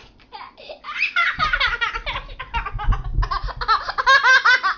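A young boy laughing hard in quick, high-pitched bursts, loudest about three and a half to four and a half seconds in.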